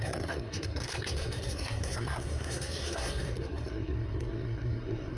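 Small scissors snipping printed paper along the edge of a manila tag, trimming off the excess: a run of quick, irregular snips that thin out after about three seconds.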